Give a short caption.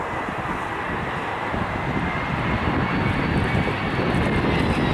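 Airbus A320-200 airliner's CFM56 turbofan engines on final approach and landing.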